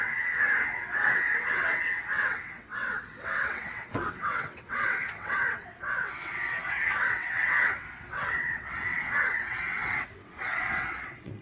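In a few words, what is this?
crow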